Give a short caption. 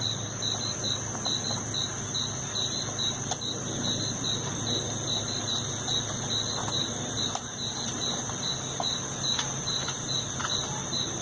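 Night insects chirping.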